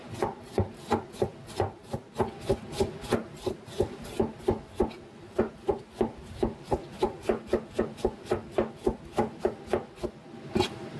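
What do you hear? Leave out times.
Chef's knife slicing a peeled bamboo shoot on a cutting board.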